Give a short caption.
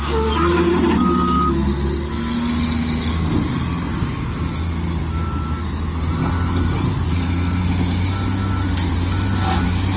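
Caterpillar wheel loader's diesel engine running under load with its reverse alarm sounding a steady series of beeps as it backs up.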